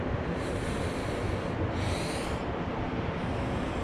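Low, steady outdoor background noise with three soft breaths close to the microphone.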